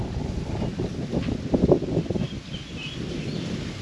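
Wind buffeting the microphone: an uneven, low rush of noise.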